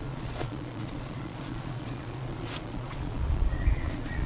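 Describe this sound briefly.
Short bird chirps over outdoor ambience, with soft rustles and light knocks as a small stuff sack is handled and opened.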